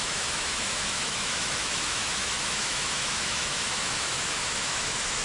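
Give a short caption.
Small waterfall pouring over a rock ledge into a creek: a steady, even rush of water with no break.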